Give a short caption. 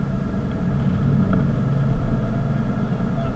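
Inside an older Lincoln sedan as it pulls away in traffic.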